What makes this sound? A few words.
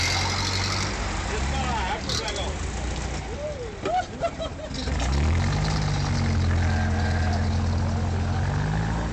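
car engine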